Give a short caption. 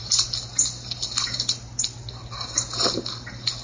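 Small birds chirping, played through a tablet's small speaker: quick, high chirps in irregular clusters, with a faint steady hum underneath.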